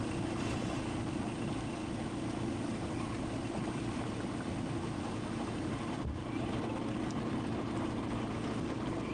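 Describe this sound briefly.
Small motorboat's engine running steadily at low speed, a constant low hum, with its propeller churning water at the stern.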